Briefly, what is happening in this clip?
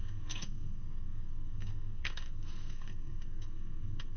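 LEGO Technic plastic parts clicking as friction pins and a beam are pressed into place: a few sharp snaps and clicks.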